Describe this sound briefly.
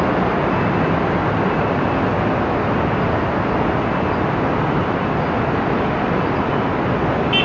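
Dense freeway traffic passing continuously: a steady wash of tyre and engine noise.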